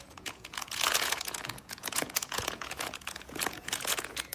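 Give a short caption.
Miniature schnauzer puppy chewing a plastic baby-wipes package: the plastic crinkles and crackles in spells, with a couple of short pauses.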